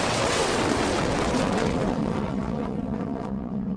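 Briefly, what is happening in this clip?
S-125 surface-to-air missile launching: a steady low hum.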